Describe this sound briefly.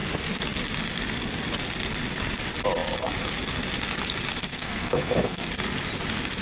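Burger patties sizzling steadily in oil in a frying pan over a small gas camping stove.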